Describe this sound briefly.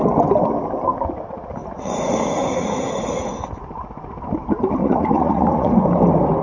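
Scuba diver breathing through a regulator underwater.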